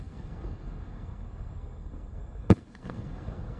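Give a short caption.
Aerial fireworks shells going off.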